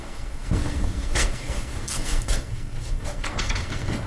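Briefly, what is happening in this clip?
A water tap running into a small washbasin.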